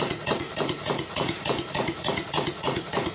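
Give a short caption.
Stuart Sirius model steam engine running on compressed air, with loud hissing from the exhaust.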